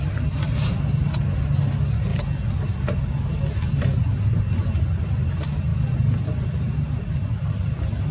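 Baby monkey giving short, high squeaks that slide upward, one every second or so, over a steady low rumble.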